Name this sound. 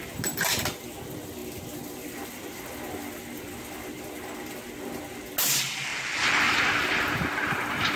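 rifle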